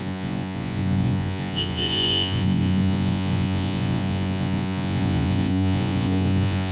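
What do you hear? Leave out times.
Road traffic driving through floodwater: car and truck engines passing slowly over a steady wash of water and tyre noise.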